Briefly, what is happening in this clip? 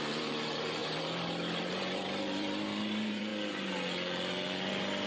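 Off-road truck engine running hard under load in deep mud, revving up and easing off a couple of times.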